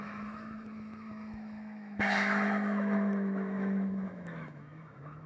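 1994 Toyota Corolla's engine held at high revs while it spins its wheels, with a loud tyre squeal breaking out suddenly about one and a half seconds in and fading out. Near the end the revs drop briefly, then rise again.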